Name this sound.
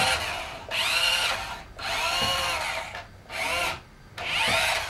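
RC car motor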